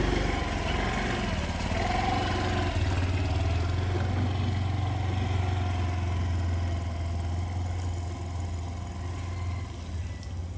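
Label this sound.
scooter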